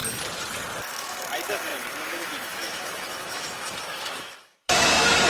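A group of bicycles rolling along a road with faint voices of the riders. It fades out about four seconds in, then cuts to a louder, steady mechanical drone of power-station turbine-hall machinery.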